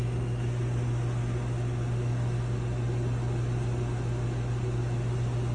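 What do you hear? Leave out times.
Mr. Heater Big Maxx MHU50 gas unit heater's combustion air blower running with a steady hum.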